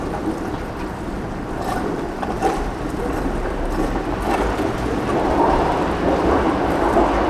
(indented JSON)
{
  "title": "Décoration de Noël",
  "date": "2009-12-24 23:59:00",
  "description": "Orléans\nLe vent sengouffre dans les décorations de Noël : lamelles de plexiglass",
  "latitude": "47.90",
  "longitude": "1.90",
  "altitude": "114",
  "timezone": "Europe/Paris"
}